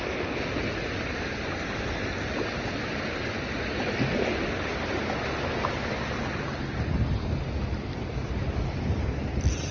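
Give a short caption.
Small waves washing and breaking on a sandy shoreline, with wind buffeting the microphone.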